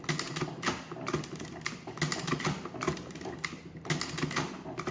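Sundstrand adding machine's mechanism being cycled over and over: a fast, uneven clatter of metal clicks and clacks as the ribbon is run through its auto-reverse.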